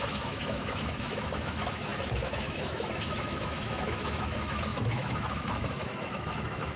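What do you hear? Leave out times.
Water pouring and sloshing as a bucket of live baitfish is emptied into a boat's live well, with a few knocks from the bucket.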